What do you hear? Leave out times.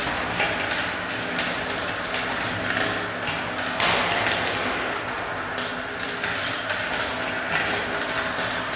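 Many small plastic balls rolling and circling around clear plastic marble-run funnel bowls and dropping into the tubes, a continuous dense clatter of tiny clicks and taps.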